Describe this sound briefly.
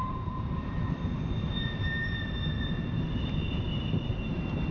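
Freight train of woodchip hopper cars rolling past, with a steady rumble of steel wheels on rail. High-pitched wheel squeal from flanges on the curve comes and goes over the first two-thirds.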